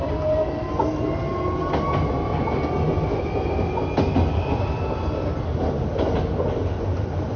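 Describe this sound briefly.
Onboard running sound of a Hankyu 7300 series electric train: a steady rumble of the wheels on the rails.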